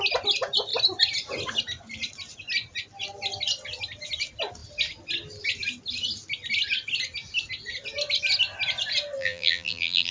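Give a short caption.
A brood of partridge chicks cheeping without a break, many thin, high peeps overlapping.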